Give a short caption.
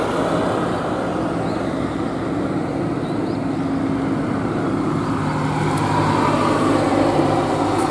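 Road traffic: cars passing the stop one after another, each swelling and fading with a low engine hum and tyre noise, about three passes.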